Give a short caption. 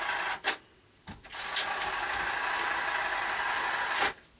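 Ryobi cordless caulk gun's electric drive motor running at about half speed, pushing caulk out in three runs. Each run stops with a click as the trigger is let go.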